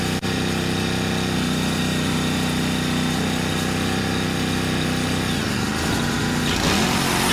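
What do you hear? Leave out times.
Wood-Mizer LT35 band sawmill running steadily.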